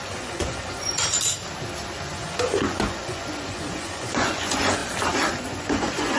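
Long metal ladle clinking and scraping against the sides and bottom of a metal kadai while stirring peas in a thin tomato gravy: a string of irregular clinks and short scrapes.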